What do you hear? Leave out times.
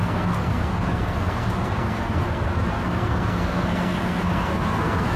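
City street traffic: a steady rumble of car engines.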